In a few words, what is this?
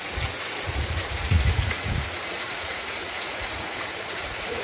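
rainwater runoff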